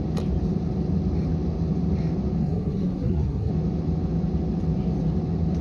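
Steady low rumble of an Airbus A320-family airliner's jet engines and airflow, heard from inside the cabin as the plane taxis before takeoff.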